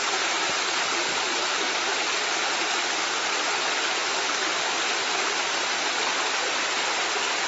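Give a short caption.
A small creek waterfall cascading over stepped rock ledges, with a steady sound of splashing, flowing water.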